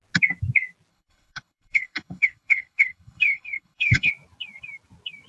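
A songbird chirping faintly in a run of short, quick repeated notes that turn higher and more hooked about two-thirds of the way through. A few sharp clicks are scattered among the chirps.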